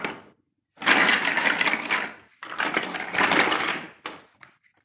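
Large plastic toy building blocks clattering as they are stirred and sifted through, in three spells of a second or so each, then a few single clicks near the end.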